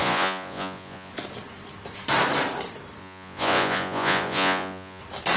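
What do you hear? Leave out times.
A cardboard box being torn open and bar clamps pulled out of it: about six sharp rips and rustles of cardboard, with knocks of the clamps.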